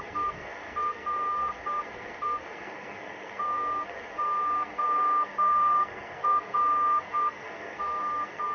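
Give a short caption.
Morse code (CW) signal received on a WWII German Torn.Fu.b1 transceiver: a single beeping tone keyed on and off in dots and dashes over steady receiver hiss, spelling out a greeting and signal report from the other station.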